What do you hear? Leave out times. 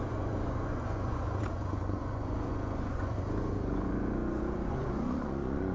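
Suzuki DR650's single-cylinder four-stroke engine running under way at low speed. Its note stays steady.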